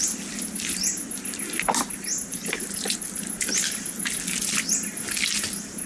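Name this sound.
mud plastering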